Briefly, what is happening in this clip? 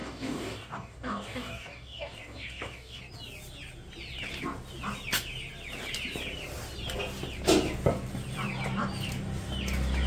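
Chickens clucking and chirping, a dense run of short, falling calls, over a steady low rumble.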